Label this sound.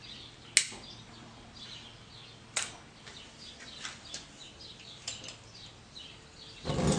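forge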